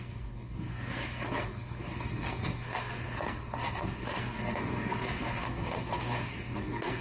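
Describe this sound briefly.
Small cardboard figure box being worked open by hand: scattered light rustles, scrapes and clicks of card.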